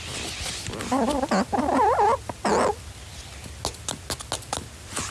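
A sick hen making soft, quavering warbles, a few wavering notes over about two seconds, followed near the end by several sharp clicks.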